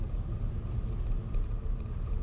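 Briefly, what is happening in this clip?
Engine running steadily with a low, even rumble.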